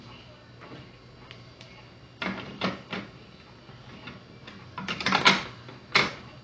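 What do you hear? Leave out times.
Portable manual typewriter.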